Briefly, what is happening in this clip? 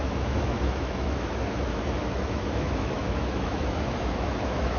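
Water curtain pouring from a wall ledge into an indoor swimming pool: a steady, unbroken rush of falling water.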